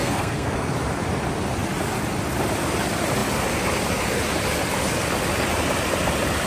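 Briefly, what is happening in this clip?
Water rushing steadily through a breach in a beaver dam and splashing down in a small foaming waterfall.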